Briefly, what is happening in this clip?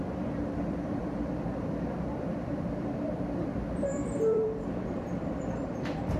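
New York City subway train heard from inside the car as it pulls out of an elevated station.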